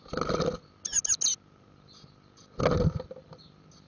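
Small bird's wings fluttering close up inside a wooden nest box as it arrives, then three quick, loud high chirps falling in pitch, then another short flurry of wing and body noise.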